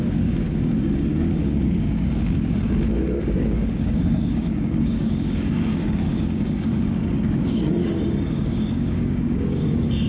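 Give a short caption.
Large sport motorcycle engines running with a steady, deep rumble.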